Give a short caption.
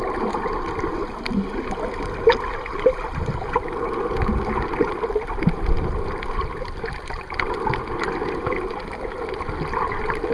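Muffled underwater sound picked up by a camera in its housing while snorkeling: water sloshing and gurgling around it, swelling and easing.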